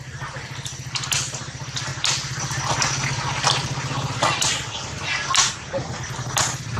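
Sharp clicks and short squeaks, about one a second, from a baby monkey gripping and mouthing an inflated rubber balloon, over a steady low hum.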